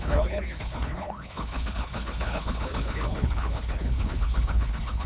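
Mitsubishi SUV engine idling steadily just after being coaxed into starting, with a cold-start-like idle.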